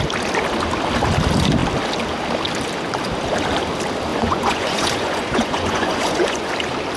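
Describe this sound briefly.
Choppy sea water sloshing and splashing around a sea kayak, with wind buffeting the microphone.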